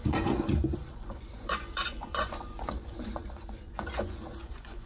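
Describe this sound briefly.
Hands rubbing marinade into a raw whole chicken in an aluminium tray: wet handling of the skin, with irregular knocks and rattles of the metal tray.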